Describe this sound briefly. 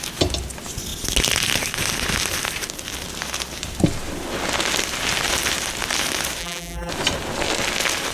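Fresh BSN gym chalk blocks, coated in pigment powder, being crushed: steady crumbling and gritty crunching, broken by a handful of sharp, louder crunches as pieces snap.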